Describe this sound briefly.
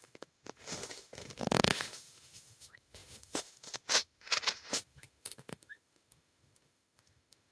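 Teetar (grey francolins) dust-bathing in loose dry soil, scratching and fluttering so the dirt rustles and crunches in a run of scratchy bursts.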